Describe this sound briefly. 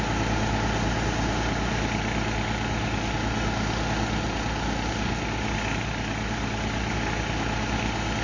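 Deutz turbo diesel engine of an Extec mobile tracked jaw crusher running steadily at idle.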